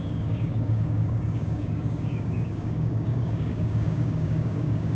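Tour boat's engine running with a steady low hum while under way.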